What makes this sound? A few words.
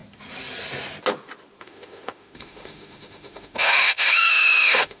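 power tools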